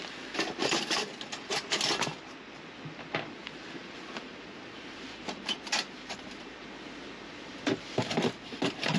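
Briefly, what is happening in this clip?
Irregular clinks and clatters of hard objects being handled, in clusters of quick knocks, over a steady background hiss.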